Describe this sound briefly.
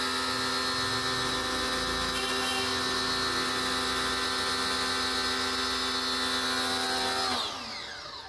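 Electric high-pressure washer running steadily: a motor-pump whine with a dense hiss from the water jet spraying the car's body.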